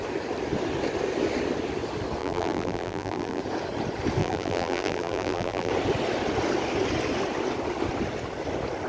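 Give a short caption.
Steady wash of sea surf.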